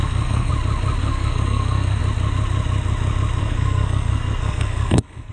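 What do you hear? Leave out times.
Motorcycle engine idling with a steady low thrum.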